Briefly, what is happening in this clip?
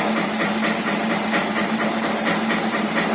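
A machine running steadily: an even hum with fast, fine ticking over it.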